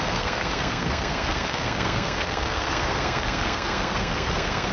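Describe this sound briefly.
Heavy rain falling steadily on banana and palm leaves: a loud, even hiss.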